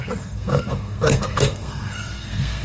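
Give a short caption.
Tailor's scissors snipping through cloth.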